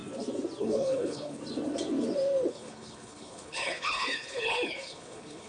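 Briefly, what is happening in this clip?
Several domestic pigeons cooing, their low warbling coos overlapping almost without pause.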